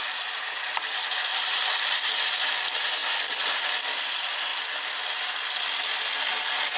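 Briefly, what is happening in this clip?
Battery-powered toy circus train running on plastic track: a steady high whirring of its small motor and gearing, growing louder and softer as it goes round the loop.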